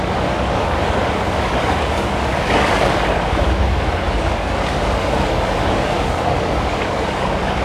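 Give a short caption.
Surf and choppy inlet water washing against rocks, with wind buffeting the microphone in a steady low rumble.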